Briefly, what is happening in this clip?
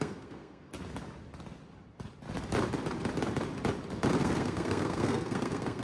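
Aerial fireworks bursting.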